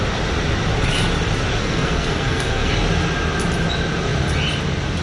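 Steady low rumble of street traffic, with a few faint short high-pitched squeaks scattered through it.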